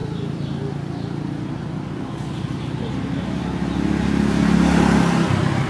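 A motor vehicle passing, a steady low rumble that swells to its loudest about four and a half seconds in and then fades.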